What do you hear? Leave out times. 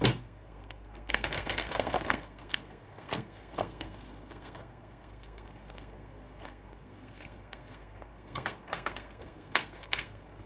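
Tarot cards being shuffled and handled.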